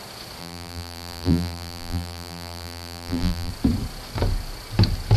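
Footsteps thumping on wooden deck steps: about ten irregular heavy knocks starting one and a half seconds in, coming faster near the end.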